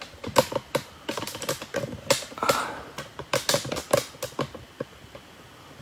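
An irregular run of light clicks and taps, several a second, with a faint soft rustle about halfway through.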